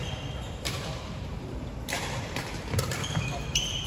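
Badminton rackets striking a shuttlecock: several sharp pops roughly a second apart, the loudest about three seconds in. Short squeaks of court shoes on the wooden floor come in the second half, over a steady low hum.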